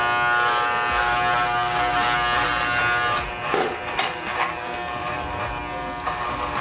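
Corded electric hair clippers running with a steady buzz while cutting hair at the back of a mannequin head. The buzz drops slightly about three seconds in.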